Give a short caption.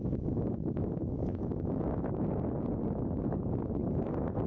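Wind buffeting the microphone outdoors: a loud, steady, low rushing noise with no clear pitch.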